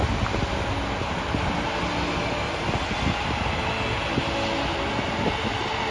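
Heavy-haul truck's diesel engine running and its multi-axle trailer rolling slowly, a steady rumble with small clicks and creaks, hauling a heavy transformer.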